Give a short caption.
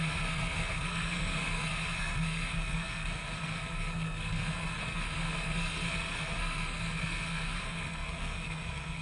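Motorcycle engine running under way at road speed, heard from the rider's own bike, with a steady rush of wind.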